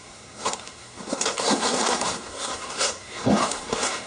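A heavy stepper motor being set down into its styrofoam packing insert: irregular scraping and rustling of foam against the motor's metal body, starting about a second in.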